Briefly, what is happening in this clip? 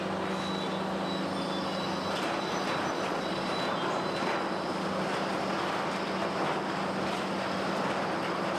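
Kobelco SK850 demolition excavators at work: a steady diesel engine drone under the grinding and crunching of concrete and steel in the hydraulic jaws, with high metallic squealing coming and going.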